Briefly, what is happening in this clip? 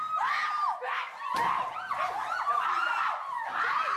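Several women screaming in high, overlapping shrieks, one after another, with a few sharp knocks among them.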